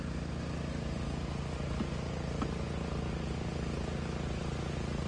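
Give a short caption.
Heavy diesel engine of the concrete pumping equipment running steadily.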